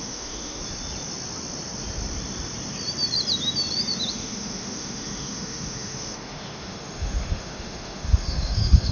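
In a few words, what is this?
insects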